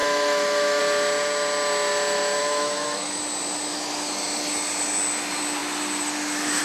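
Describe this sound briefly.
Triton plunge router running steadily as it routs a T-track slot into a plywood sled base, with a dust extractor drawing through its hose. The whine shifts in pitch a few times.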